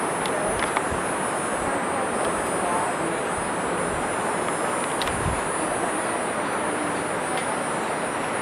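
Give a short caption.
Rain-forest ambience: a steady high-pitched insect drone over a constant hiss, with a few faint clicks.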